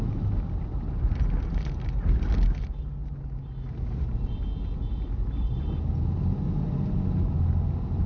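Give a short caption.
Engine and road noise heard from inside a moving car's cabin, with a low steady rumble and scattered knocks and rattles.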